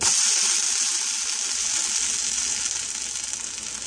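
Buttered grilled cheese sandwich sizzling in a hot stainless steel frying pan as it is flipped: the sizzle starts suddenly just after the start and slowly dies down.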